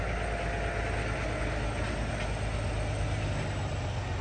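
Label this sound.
vehicle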